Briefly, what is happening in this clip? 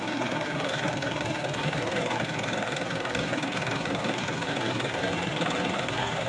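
A Mitsubishi light truck's diesel engine idling steadily.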